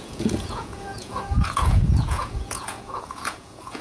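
Chickens clucking, short calls scattered throughout. A low rumble with thumps about one and a half to two and a half seconds in is the loudest part.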